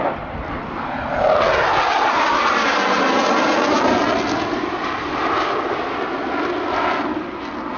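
Jet roar from a U.S. Navy Blue Angels F/A-18 Hornet and its twin F404 turbofan engines during a high-G pass. It swells about one and a half seconds in, stays loudest for about three seconds with a sweeping, swirling tone, then eases off as the jet climbs away.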